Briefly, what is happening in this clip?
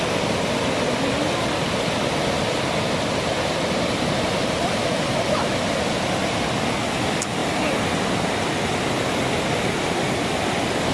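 Shallow rocky river rushing over rapids, a steady wash of water noise.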